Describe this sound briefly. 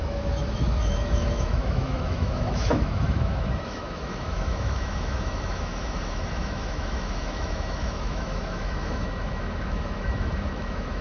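Volvo L120H wheel loader's diesel engine running under work.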